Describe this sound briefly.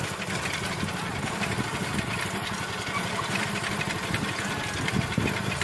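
Small single-cylinder gasoline water-pump engine running steadily with a fast, even beat as it drives a homemade mini tractor over dirt.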